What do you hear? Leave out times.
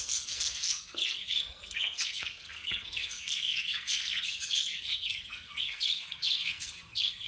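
A flock of budgerigars chattering at once: a dense, unbroken stream of short high chirps and warbles from many birds.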